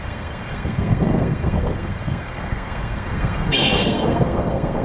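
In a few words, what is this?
traffic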